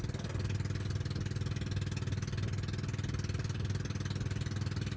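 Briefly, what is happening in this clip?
Small boat's engine running steadily while under way, a constant loud low drone.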